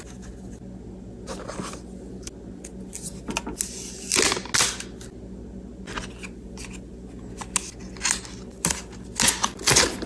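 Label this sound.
packaging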